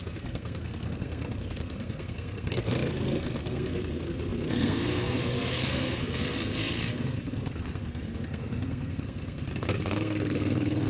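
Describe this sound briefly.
ATV (quad bike) engines running near idle.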